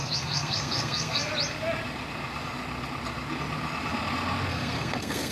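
Outdoor ambience with a steady low hum, like a distant motor, and a rapid run of short, high, rising chirps, about six a second, that stops under two seconds in.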